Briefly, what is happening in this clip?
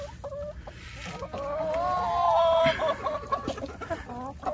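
A flock of chickens clucking while they feed.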